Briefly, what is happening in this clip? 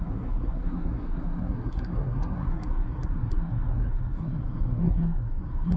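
Skoda Octavia II's 1.6 MPI four-cylinder petrol engine and tyre noise, heard from inside the cabin while driving.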